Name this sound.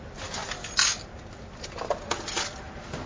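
locker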